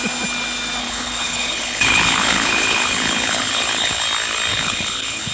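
Radio-controlled model helicopter running, its motor and rotor giving a steady high whine. About one and a half seconds in it gets suddenly louder with a rush of rotor noise as the helicopter lifts off the ground.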